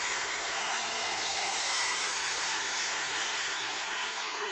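Nostalgia drag-racing car on a full-throttle run down the strip, a very loud engine note that eases off slightly near the end as the car gets farther away.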